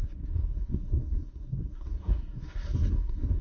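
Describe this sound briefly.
Broken river ice crunching and knocking as chunks are moved by hand around a freshly made ice hole, over a constant low rumble.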